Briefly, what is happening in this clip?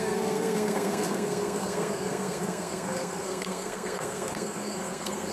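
Honeybee colony buzzing inside a top bar hive.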